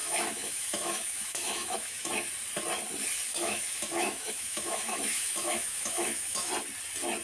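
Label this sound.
stir-frying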